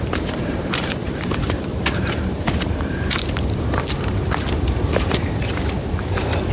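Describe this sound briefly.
Footsteps going down a steep stone-paved trail.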